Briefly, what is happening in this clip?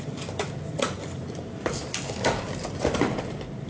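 Rigid plastic toploader card holders and trading cards being handled: scattered light clicks, taps and rustles, a few sharper knocks among them, over a steady low hum.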